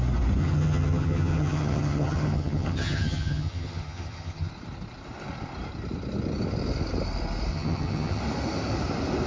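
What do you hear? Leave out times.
Heavy diesel engines of Shacman dump trucks running and pulling under load, the engine sound swelling and easing several times as the trucks move.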